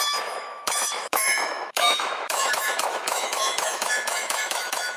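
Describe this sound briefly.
Glock 30SF .45 ACP pistol shots hitting steel targets, each hit leaving the steel plates ringing.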